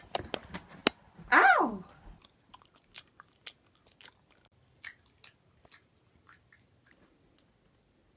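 A person chewing something crunchy, likely crisps. A quick run of sharp crunches gives way to fainter scattered ones, with a short falling squeal about one and a half seconds in.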